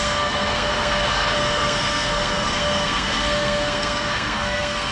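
Electric rack railway train moving slowly along the station platform: a steady rumble with a thin, steady whine over it.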